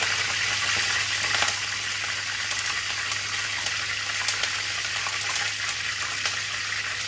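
Oil sizzling in a kadai as bay leaves and dried red chillies fry: a steady hiss with scattered small crackles.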